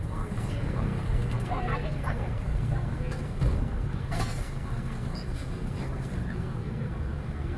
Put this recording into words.
Traffic Sound, Walking through the market, Sony PCM D50+ Soundman OKM II